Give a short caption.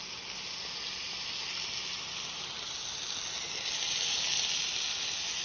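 Ground-beef patties sizzling in hot oil in a frying pan.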